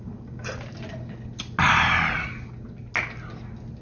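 A person drinking from a large plastic jug: faint swallowing sounds, then about two seconds in a loud breathy exhale of satisfaction after the drink, fading over nearly a second. A single sharp click follows about a second later.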